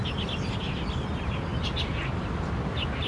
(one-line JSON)
{"title": "Sec., Huanhe W. Rd., Zhonghe Dist. - In Riverside Park", "date": "2012-01-19 14:16:00", "description": "In Riverside Park, Bird calls, Play basketball, Traffic Sound\nRode NT4+Zoom H4n", "latitude": "25.01", "longitude": "121.49", "altitude": "1", "timezone": "Asia/Taipei"}